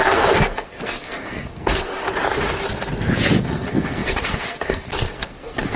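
A dirt-jump mountain bike rolling and being pushed up a dirt slope, with irregular knocks, scuffs and thuds from the tyres, frame and footsteps on the dirt.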